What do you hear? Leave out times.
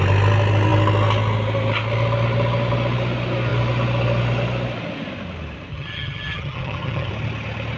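Heavy diesel engines of a JCB 3DX backhoe loader and an Eicher tipper truck working, the revs rising and falling several times under load.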